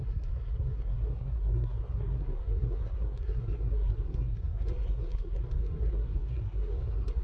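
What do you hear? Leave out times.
Steady wind buffeting on a bike-mounted action camera's microphone while cycling, with tyre and road noise and scattered small clicks and rattles.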